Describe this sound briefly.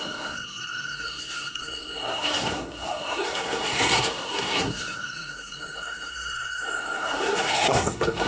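Axial RC rock crawler's electric motor and geared drivetrain whining in stop-start bursts as it is throttled on and off, with clicks and knocks of the tyres and chassis on wooden slats and rocks.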